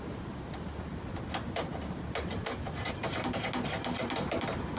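Small metal clicks and taps, irregular, as the rear drum brake's anchor arm clip, bolt and nut are fitted by hand around a bicycle chainstay. They start about a second in.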